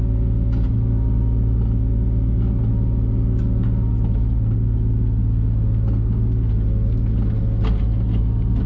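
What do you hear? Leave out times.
Diesel engine of a 3-tonne JCB mini excavator running steadily under digging load, heard from inside the cab as a deep, constant hum. Now and then a sharp knock sounds as the bucket works through stony soil.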